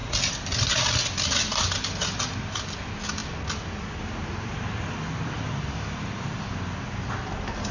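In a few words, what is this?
pot lid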